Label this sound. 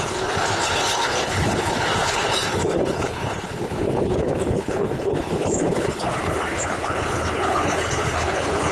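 dump truck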